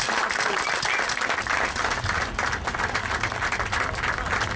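Crowd applauding: dense clapping that thins out after about two seconds, when a low steady rumble comes in underneath.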